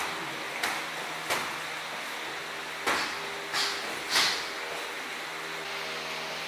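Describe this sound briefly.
Sparring strikes, gloved punches and kicks landing: about nine short, sharp hits in quick combinations of two or three, over a steady hum.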